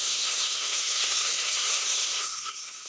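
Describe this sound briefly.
A few sharp crackles of seeds popping in hot oil.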